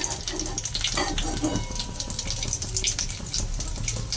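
Cooking oil sizzling in a kadhai, a steady hiss scattered with many small irregular crackling pops from bits of dough and spice frying in it.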